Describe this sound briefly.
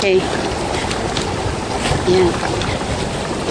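Steady outdoor background noise, an even rush with no clear single source, under two short spoken words.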